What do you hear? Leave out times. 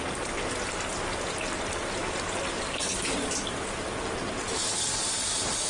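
Fish curry in a pan, just thinned with half a glass of water, simmering with a steady bubbling hiss.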